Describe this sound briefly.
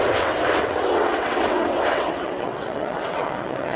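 Twin J79 turbojets of an F-4EJ Kai Phantom II at takeoff.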